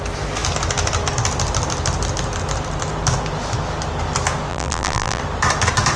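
Computer keyboard typing: a long run of quick keystrokes, with a fast flurry of keys near the end.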